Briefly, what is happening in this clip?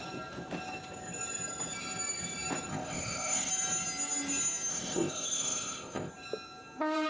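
Railroad passenger cars with a steady metallic wheel squeal and a few sharp clanks.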